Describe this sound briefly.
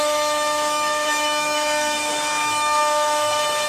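CNC router spindle whining at a steady high pitch while its bit cuts grooves into a wooden panel.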